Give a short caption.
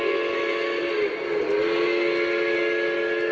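O-scale Lionel Legacy Pennsylvania Railroad B6SB steam locomotive's onboard sound system blowing its steam whistle in two long blasts.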